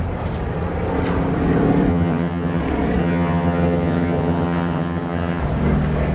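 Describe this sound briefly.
Single-engine aerobatic biplane's piston engine and propeller running.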